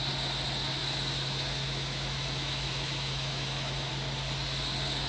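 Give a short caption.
Wheat threshing machine running steadily at work, a loud continuous mechanical din.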